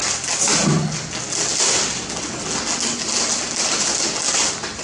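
Plastic snack packaging crinkling and rustling as hands work at a packet of crackers, in uneven bursts, with a short voice-like sound about a second in.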